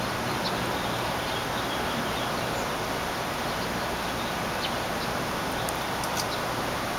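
Steady background hiss with a low hum, and a few faint, brief high clicks or chirps scattered through it.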